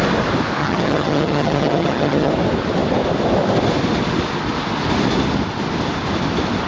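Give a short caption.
Car driving, with steady road and tyre noise and wind buffeting the microphone.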